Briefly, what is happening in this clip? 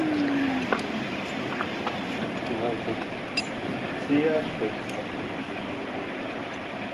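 Steady rushing outdoor background noise with a few brief, low voice fragments. Several light clicks and clinks come from climbing gear being handled: ropes, carabiners and harnesses.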